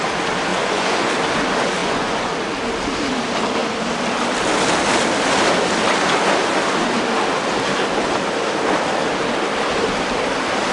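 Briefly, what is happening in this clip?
Rushing waves and wind noise on the microphone, with a center-console boat's Suzuki 150 hp outboard motor running steadily as it crosses choppy inlet water.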